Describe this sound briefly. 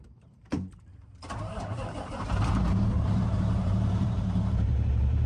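A key clicking in a semi truck's cab door lock and the latch popping open.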